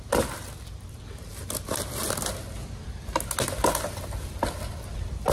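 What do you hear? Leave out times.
Adler Rhineland hatchet, a C60 steel head on a hickory handle, delimbing a felled conifer.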